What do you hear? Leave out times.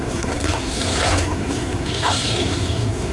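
Handling sounds in a kayak: scattered taps and knocks of fishing gear and the catch being handled.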